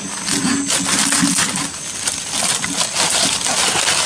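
Dry leaf litter and twigs on a forest floor crackling and rustling in irregular sharp snaps, as something is moved about on the ground. A faint steady high insect drone sounds behind them.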